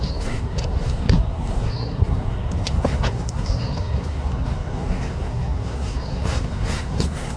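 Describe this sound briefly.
Footsteps on dry leaf litter and twigs, heard as a string of irregular light clicks.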